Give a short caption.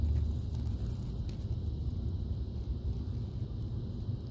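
A few crackles of dry leaves and mulch under a red-footed tortoise's feet as it steps through leaf litter.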